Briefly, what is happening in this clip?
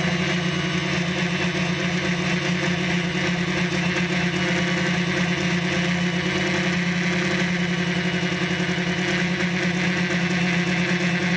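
Electric motors and propellers of a small camera drone in flight, heard from the camera riding on it: a steady hum with a strong low tone and fainter higher ones.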